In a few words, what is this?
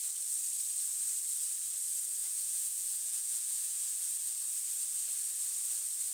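frying food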